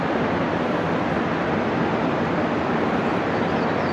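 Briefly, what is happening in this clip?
Steady rushing of fast-flowing whitewater, an even loud roar with no breaks.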